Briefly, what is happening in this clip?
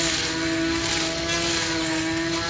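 Cordless battery-powered electric grass trimmer running with a steady high motor whine while it cuts through grass and weeds.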